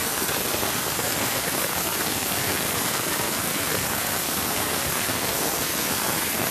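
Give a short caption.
Steady, even hiss like static, with nothing standing out from it.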